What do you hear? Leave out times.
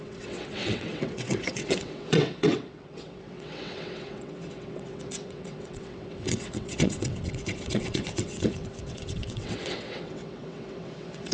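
Serrated fillet knife sawing and scraping through the tough scales and along the backbone of a black drum: irregular scratchy, crunching strokes.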